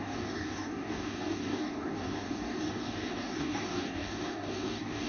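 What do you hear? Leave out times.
Dental lab dust-extraction hood and micromotor handpiece running steadily while the bur trims a milled zirconia full-arch bridge.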